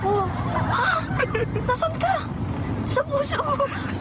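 People talking and exclaiming inside a car, with the low steady rumble of the car's cabin under their voices.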